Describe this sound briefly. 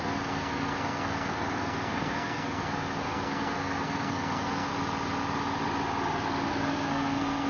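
Small engine running steadily at constant speed, with a low, even hum.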